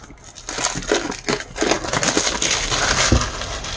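Plastic shrink-wrap crinkling and tearing as it is worked off a cardboard tarot deck box, in a dense run of crackles from about half a second in, with a soft knock near the end.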